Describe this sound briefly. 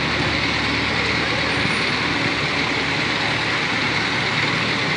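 Diesel engine of a wheeled mobile crane running steadily with a low hum while the crane holds a lifted generator set.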